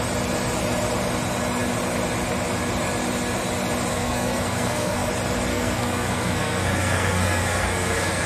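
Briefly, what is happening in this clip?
Diesel engines of road-works machinery running with a steady hum.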